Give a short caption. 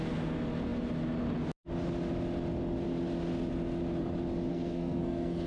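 Motorboat engine running steadily under way.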